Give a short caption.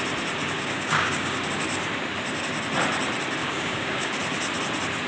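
Pencil shading on paper: soft scratching strokes laying in a darker tone.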